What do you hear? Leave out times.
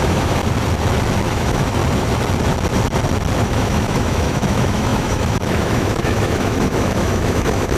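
Steady, loud drone of a turboprop jump aircraft's engines and propellers, mixed with wind rushing past the open jump door, with a thin high whine held over it.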